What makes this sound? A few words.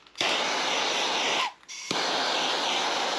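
torch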